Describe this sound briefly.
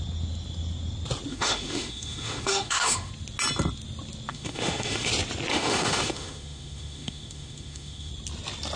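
Campfire burning with sparse crackles over a steady high insect trill.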